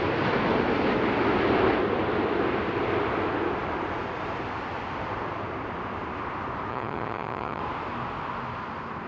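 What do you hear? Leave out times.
Boeing 747 freighter jet engines during crosswind landings. First a low wind rumble on the microphone under an approaching jet.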